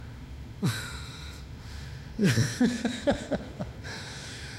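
A man chuckling close to the microphone: a short falling laugh sound about a second in, then a quick run of about five laugh pulses, ending in a breathy exhale.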